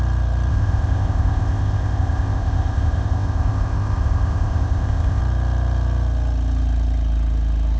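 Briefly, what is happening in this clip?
2019 BMW M4 Coupe's 3.0-litre twin-turbo inline-six starting up through its quad exhaust: a sudden loud catch with a brief rev flare.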